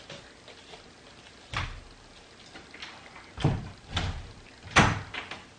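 Pantry cupboard doors and things inside being handled: a string of knocks and thuds, the loudest four coming between about two and five seconds in, with lighter clicks between.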